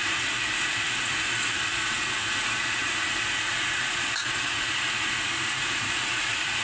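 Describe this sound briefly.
Chopped raw yellowfin tuna and vegetables being mixed by hand in a stainless steel bowl, a soft wet stirring under a steady hiss.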